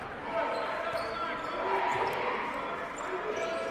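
A basketball being dribbled on a hardwood gym floor, under a steady murmur of crowd voices.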